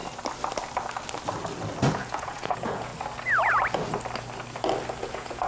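Scattered light clicks and crackles of cooking work at a kitchen counter, with batter being thickened and frying under way. About three seconds in, a brief whistle slides down and back up.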